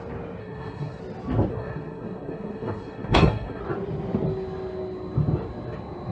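Inside a JR Kyushu 813 series electric train car (KuMoHa 813-218): the steady hum and rumble of the car under way, with a few knocks, the sharpest about three seconds in.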